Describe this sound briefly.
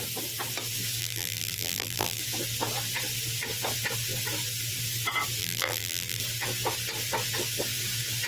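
Ground pork, garlic and onion sizzling in hot oil in a metal wok, with the repeated scrape and tap of a wooden spatula stirring it against the pan.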